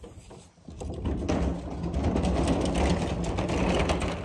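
Wheeled plastic trash can rolled over a concrete driveway, its wheels giving a steady rumble that starts about half a second in.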